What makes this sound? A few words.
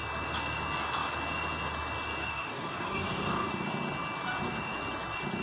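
truck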